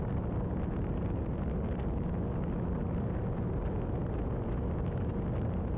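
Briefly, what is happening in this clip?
Supercharged engine of a 2016 Sea-Doo RXP 300 personal watercraft running steadily at speed. Wind buffets the handlebar-mounted microphone and water rushes and sprays off the hull.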